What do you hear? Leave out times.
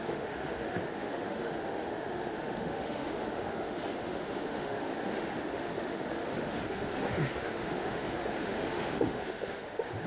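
Steady rush of river water running over shallow riffles.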